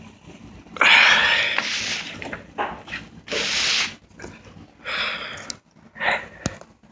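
Paper CD booklet being unfolded by hand: a sudden rustle about half a second in, then several shorter rustles and a sharp click near the end.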